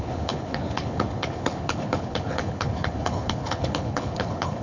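Dough being patted flat between the palms to shape a roti flatbread: quick, even slaps, about five a second.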